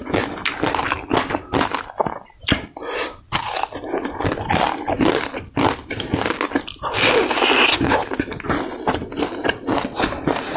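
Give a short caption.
Close-miked chewing and crunching of crispy fried pork belly and rice, with many sharp crackling bites and wet mouth sounds.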